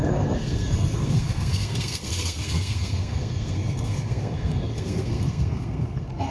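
Siemens Avenio low-floor tram running close by on street rails: a steady low rolling rumble, with a higher hiss rising and fading about one and a half to two and a half seconds in.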